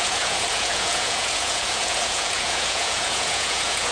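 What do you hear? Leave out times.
Steady rain falling, an even hiss with a few faint drop ticks scattered through it.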